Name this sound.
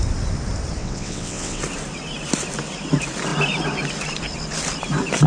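microphone rumble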